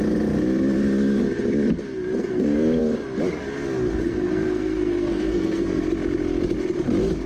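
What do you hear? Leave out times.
KTM dirt bike engine running as the bike rides along a trail, its revs rising and falling with the throttle.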